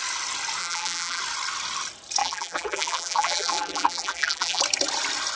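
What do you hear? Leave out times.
Water pouring from the spout of a small Rinnai tankless water heater into a plastic bucket, a steady splashing rush.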